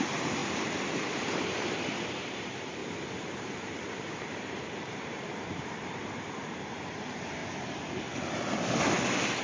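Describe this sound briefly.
Sea surf washing onto a rocky, pebbly shore, swelling and easing as the waves come in, with some wind on the microphone.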